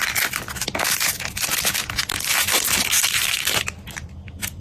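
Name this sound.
plastic wrapper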